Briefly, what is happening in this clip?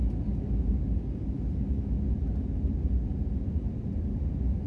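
Steady low rumble of an airliner cabin in flight: engine and airflow noise.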